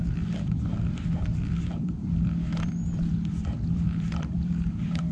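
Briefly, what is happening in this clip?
Bow-mounted electric trolling motor running with a steady low hum, with scattered light clicks and ticks over it.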